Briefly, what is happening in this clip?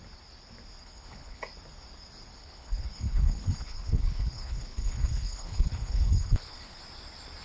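Steady high-pitched drone of insects in the trees.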